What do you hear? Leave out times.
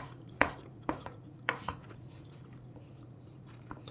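A wooden spoon scraping and clinking against a large stainless-steel mixing bowl in many scattered short strokes.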